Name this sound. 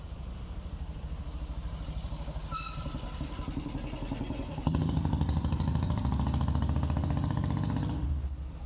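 engine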